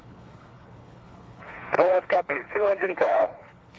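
A short radio voice call from mission control's Capcom to the shuttle crew, heard through a narrow, tinny air-to-ground radio channel. It starts about halfway in, after a second and a half of faint steady radio hiss.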